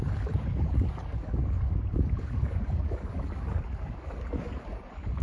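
Wind buffeting the microphone in gusts, over small waves lapping and splashing close by on choppy lake water. The wind eases briefly about four and a half seconds in, then picks up again.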